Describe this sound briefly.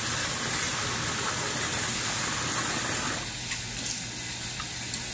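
Kitchen faucet running into a stainless steel pot as jasmine rice is rinsed in it by hand.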